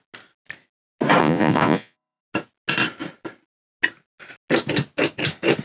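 A steel wrench clicking and clinking on the bolts of a lathe hex turret tailstock as a jammed tool-holder clamp is worked loose. There is a louder scrape about a second in, then a run of quick metal ticks and clinks in the second half.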